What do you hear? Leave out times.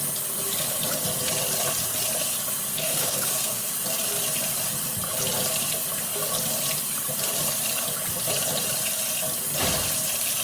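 Kitchen tap running steadily into a stainless steel sink, with irregular splashes as water is scooped up in cupped hands and splashed on the face to rinse off a clay mask.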